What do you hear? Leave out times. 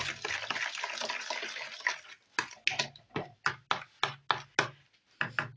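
A metal spoon stirring salty pickling liquid in a plastic bowl: quick repeated clicks and scrapes against the bowl.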